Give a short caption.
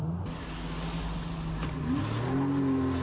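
Sea-Doo jet ski engine running under way, its pitch rising and falling a couple of times with the throttle, over the rush of water spray and wind.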